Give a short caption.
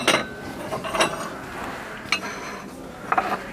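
Porcelain tableware clinking and knocking as pieces are handled and set down: sharp ringing clinks in small clusters.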